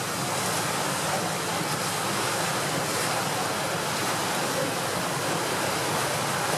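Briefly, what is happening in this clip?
Steady rushing of churned water and wind aboard the paddle steamer Waverley under way.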